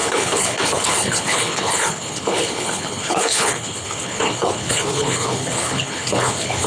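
Spatula stirring thick gravy in a nonstick pan: soft, irregular scrapes and small knocks of the spatula against the pan, with the sauce squelching as it thickens.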